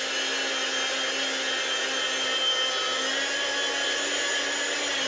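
Chef's Choice Model 609 electric food slicer running with a steady motor hum, its spinning blade cutting a slice off a boneless ham.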